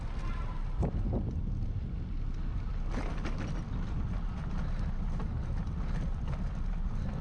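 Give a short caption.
Steady wind rumble on the microphone of a camera on a moving bicycle, with traffic going by on the road alongside.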